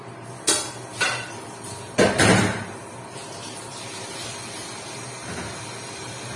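Kitchenware being handled on a counter: two sharp knocks in the first second or so, then a louder clatter about two seconds in, over a low steady hum.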